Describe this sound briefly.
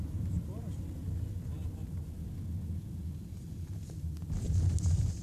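Steady low road and engine rumble inside a moving car's cabin.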